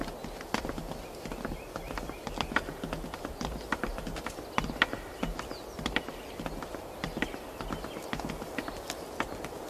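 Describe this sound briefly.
Footsteps of several people walking down wooden stairs and along a wooden walkway: many irregular hard footfalls knocking on the boards.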